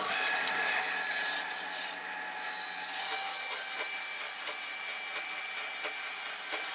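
A power tool starts up and runs steadily, trimming a 10 mm rivet to length, with a constant motor whine under a hissy cutting sound.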